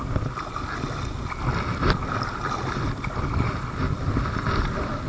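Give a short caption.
Kayak paddling on calm river water: the double-bladed paddle dipping and pulling through the water, with drips and small splashes around the plastic hull. A low rumble of wind on the microphone runs underneath.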